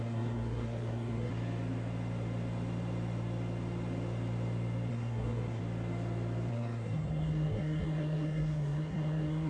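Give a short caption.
Engine of a small farm loader running steadily as it scrapes a barn's manure alley, its pitch shifting a few times.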